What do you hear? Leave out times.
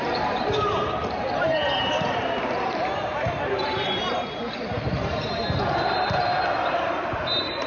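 Indoor volleyball play in a large echoing gym: players and spectators calling out and chattering, the ball being struck, and short high squeaks of sneakers on the court floor recurring throughout.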